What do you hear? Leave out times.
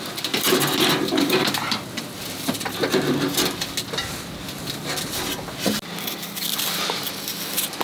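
Soft patting and scattered light taps of hand work at a hearth: bread dough being patted and shaped, and kindling being handled. A few faint short pitched calls sound in the background.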